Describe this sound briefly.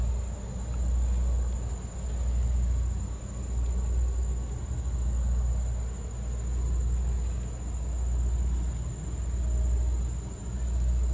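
Insects buzzing steadily and high-pitched in summer foliage.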